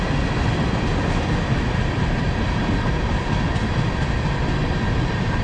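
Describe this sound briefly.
Freight train's boxcars rolling past: a steady rumble of steel wheels on the rails, with clickety-clack.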